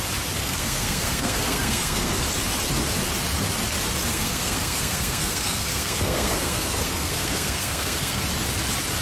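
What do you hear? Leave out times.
Heavy rain pouring steadily onto pavement and foliage.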